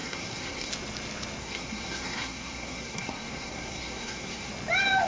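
A single short, high-pitched cry about five seconds in, rising and then falling in pitch, over a steady faint hiss with a few light clicks.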